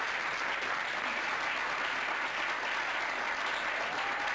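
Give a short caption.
Live theatre audience applauding, a long, steady round of clapping.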